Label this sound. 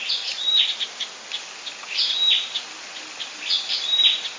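bird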